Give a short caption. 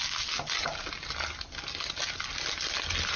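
A small instant-udon garnish sachet being torn open and crinkled in the hands: a run of dry crackles.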